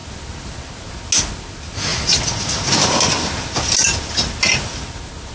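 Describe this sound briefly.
Handling noise from a plastic 92 mm Sunon PMD computer fan being picked up and turned over in the hands.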